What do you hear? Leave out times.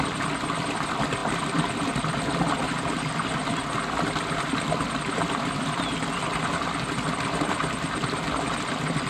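A shallow stream running over rocks: a steady, even rush of water.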